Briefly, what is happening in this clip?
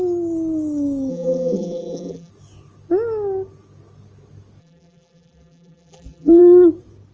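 A young child's wordless voice.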